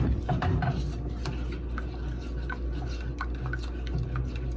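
Silicone spatula stirring ketchup into sauce in a stainless steel saucepan: a sharp knock at the start and a few more within the first second, then light scattered taps and scrapes against the pan.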